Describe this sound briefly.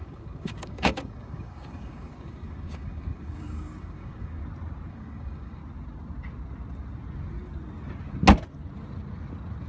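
Ford Focus 1.6 TDCi diesel idling steadily.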